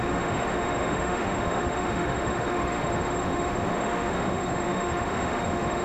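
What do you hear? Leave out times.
RC flying wing's motor and propeller heard from the onboard camera: a steady whine over a loud rush of air.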